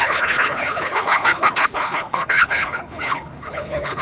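A group of children's high voices chattering, calling out and laughing over one another, as at play.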